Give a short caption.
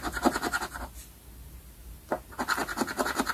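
A coin scratching the coating off a paper scratch-off lottery ticket. There are two bursts of rapid back-and-forth strokes.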